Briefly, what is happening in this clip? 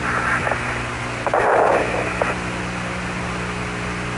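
Open radio channel.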